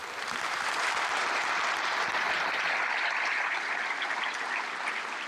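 Audience applauding, swelling over the first second and tapering slightly toward the end.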